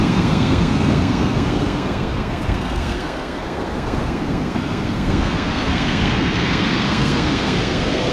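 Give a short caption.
Stormy sea surf breaking on a pebble beach: waves crash and rush up the shingle.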